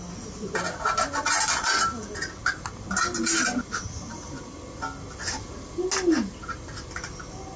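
Tin snips cutting a thin tin can: irregular clusters of sharp metallic snips and clicks, the loudest about one and a half seconds in and again around three seconds in, with a few single snips later.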